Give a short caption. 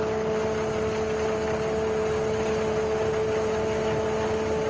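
Kaset Phattana CH250S rice combine harvester running steadily while cutting and threshing rice, its engine and threshing machinery giving a loud, even hum.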